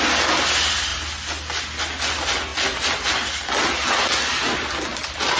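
Dry long-grain white rice pouring from its bag into a plastic five-gallon bucket: a continuous hiss that swells several times as the bag is tipped.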